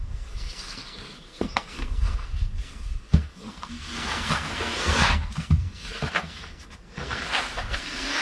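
Outdoor wind noise: gusts rumbling over the microphone and a hiss that swells twice and fades, with a few sharp clicks.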